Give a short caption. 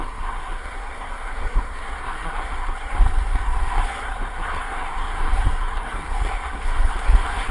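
Wind buffeting an action camera's microphone as a mountain bike rolls fast down a dirt singletrack. Underneath are the hiss of the tyres on dirt and scattered knocks from bumps.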